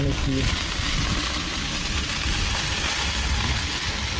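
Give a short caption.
Jerk chicken sizzling on the grate of a barrel grill over a fire, a steady hiss.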